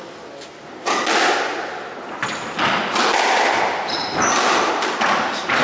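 Squash rally: the ball is struck by rackets and hits the court walls, several sharp thwacks echoing in the hall. A few short high squeaks from court shoes on the wooden floor come in between.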